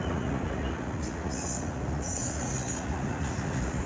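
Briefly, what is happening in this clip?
Freight cars of a CN freight train rolling past close by: a steady rumble of steel wheels on rail with some clickety-clack over the rail joints.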